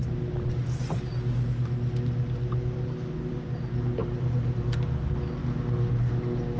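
Boat motor running with a steady low hum, while a few faint light clicks come and go.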